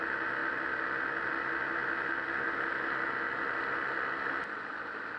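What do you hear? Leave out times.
A paramotor's engine and propeller running steadily in flight.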